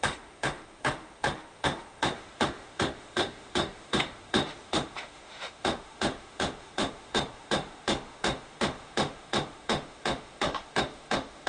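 A hand hammer striking a steel rod clamped in a bench vise, bending it over the vise jaw. The sharp metal blows come in an even, quick series of about three a second, with a short pause about halfway through.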